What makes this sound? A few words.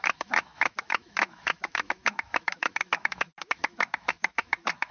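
hand clapping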